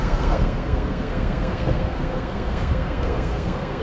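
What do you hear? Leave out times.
City street ambience: steady traffic noise with low rumble, and voices of people in the street in the background.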